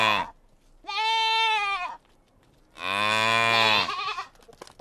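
Cattle mooing: three calls of about a second each, the middle one higher-pitched.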